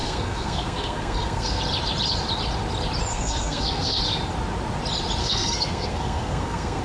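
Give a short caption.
Small songbirds singing in a near-continuous run of short, high-pitched chirping phrases over a faint steady hum.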